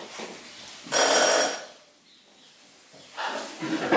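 Quick rasping strokes of a nail file on fingernails, then about a second in a bell rings once, briefly and loudly. Near the end come a few louder handling sounds as hands are set down on the counter.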